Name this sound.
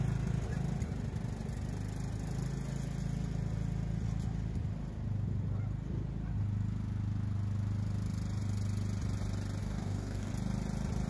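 tractor engine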